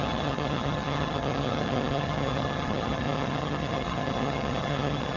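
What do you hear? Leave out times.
SRT QSY ("Ultraman") diesel-electric locomotive idling while it stands at the platform: a steady engine hum with a few steady whining tones over it.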